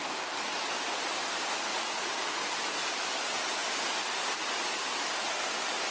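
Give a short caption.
Waterfall cascading down rock ledges and rushing through channels between boulders: a steady, unbroken rush of water, bright with little low rumble.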